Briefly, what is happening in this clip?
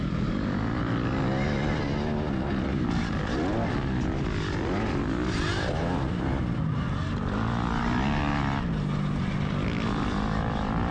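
Dirtbikes racing on a motocross track, the engine pitch rising and falling again and again as the bikes rev through corners and straights over a dense low rumble.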